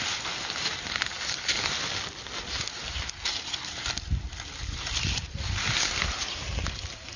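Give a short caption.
Rustling and crinkling of a woven sack and dry papaya leaves handled close by, in irregular crackly bursts.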